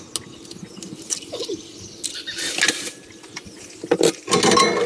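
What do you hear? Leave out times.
Scattered taps, clinks and clatter of kitchen handling: eggs cracked into a bowl and a pot and frying pan moved about on a portable gas stove.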